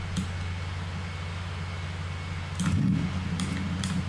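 A few sharp computer mouse clicks, spaced apart, over a steady low hum, with one short, louder low sound about three seconds in.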